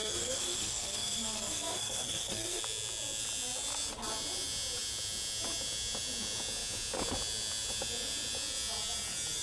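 Electric tattoo machine buzzing steadily, with a very brief break a little over four seconds in.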